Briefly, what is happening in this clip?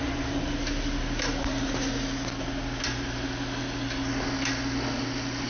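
Electric motor of a Gural cheese slicer running with a steady hum.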